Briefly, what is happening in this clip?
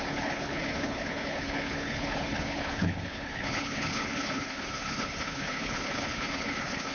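Circular-saw log mill running steadily, its large blade cutting a log fed past it on a carriage.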